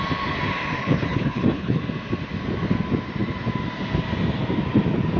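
Airbus A321 jet engines running with a steady whine, while wind buffets the microphone in irregular low gusts.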